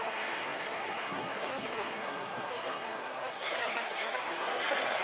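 Small surf breaking and washing in, heard as a steady hiss that grows louder about two-thirds of the way through as a wave breaks, with some wind on the microphone.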